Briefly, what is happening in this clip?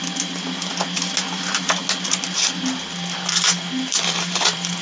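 Masking tape being peeled slowly off dried painted paper: faint crackling with scattered small clicks, over a steady low hum.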